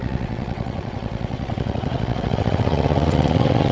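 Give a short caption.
2021 Yamaha MT-07's parallel-twin engine through its original exhaust.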